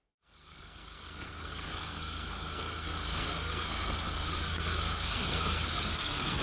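A motorboat runs at speed through choppy waves, its engine humming under the hiss of spray and wind on the microphone. The sound comes in about half a second in and grows louder, with a spray hit near the end.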